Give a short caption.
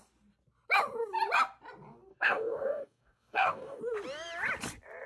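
Shih Tzu barking and growling in short bursts.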